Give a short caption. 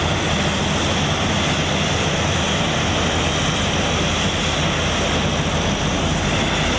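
Convair CV-580's Allison 501 turboprop engines running at taxi idle: a steady high turbine whine over the even drone of the propellers, unchanging throughout.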